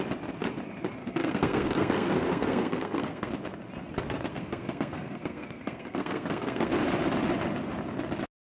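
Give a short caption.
Fireworks display: a dense run of crackling pops and bangs.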